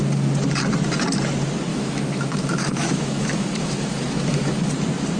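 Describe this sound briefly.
Eastern gray squirrel chewing food up close: irregular sharp crunching clicks that come in small clusters, over a steady low hum.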